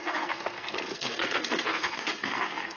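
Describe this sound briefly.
Downhill mountain bike coming down a rough woodland trail with a rapid clatter of chain, frame and tyres over the bumps.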